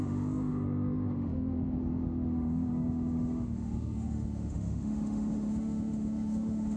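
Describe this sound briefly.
Can-Am Renegade ATV's V-twin engine running under way on a trail, its pitch falling and rising several times as the throttle is eased and opened again.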